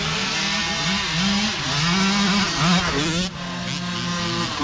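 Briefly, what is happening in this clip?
Mini dirt bike engine revving up and down over and over as the rider works the throttle.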